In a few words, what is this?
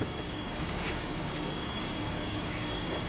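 cricket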